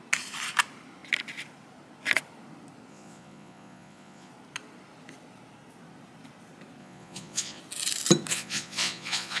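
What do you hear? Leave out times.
Foil-lined paper wrapper of a block of butter being handled and opened.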